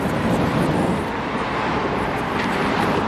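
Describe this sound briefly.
Wind rushing over the microphone and road noise while riding a Begode Master V4 electric unicycle.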